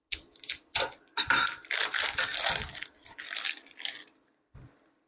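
Plastic sausage packaging being cut open with a knife and pulled apart, crinkling and crackling. A few sharp clicks come first, and the loudest crackle is about one and a half seconds in.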